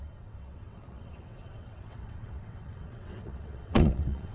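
A 2021 Ford Bronco's door slams shut once, loudly, about three and a half seconds in, over a steady low rumble.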